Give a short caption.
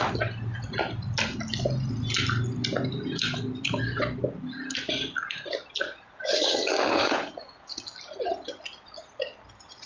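Close-miked eating sounds: wet chewing, smacking and slurping of rice noodles in spicy papaya salad, with louder crunchy bites of raw vegetable stalks.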